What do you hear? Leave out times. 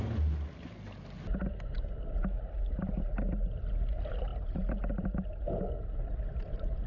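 Muffled sound picked up by a camera underwater: a steady low rumble with irregular gurgling, bubbling and small knocks of water moving past the housing.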